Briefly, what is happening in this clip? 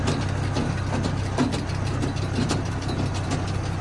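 Tractor engine running steadily while a feed-out wagon's conveyor throws silage out the side, with frequent short clattering knocks over the drone.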